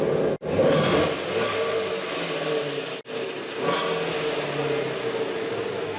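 2016 Shelby GT350's 5.2-litre flat-plane-crank V8 running, with short revs about half a second in and again about three and a half seconds in. The sound cuts out abruptly twice for a split second.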